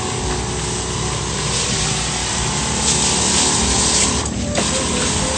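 Motorised pesticide sprayer running: a steady mechanical whir under the hiss of spray from the nozzle. The hiss grows louder about three seconds in and cuts out briefly just past four seconds.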